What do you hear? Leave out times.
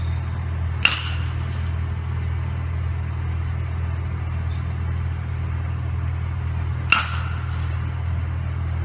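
Baseball bat striking pitched balls in batting practice: seven sharp cracks at irregular intervals, some with a brief ringing tail, over a steady low rumble.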